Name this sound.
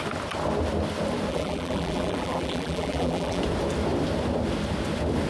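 thunder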